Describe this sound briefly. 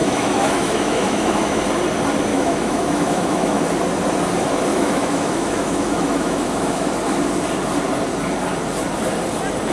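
Railway station platform ambience beside a standing sleeper train.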